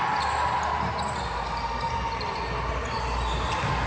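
A basketball being dribbled on a gym floor during a game, with short high ticks scattered over a steady background of gym noise.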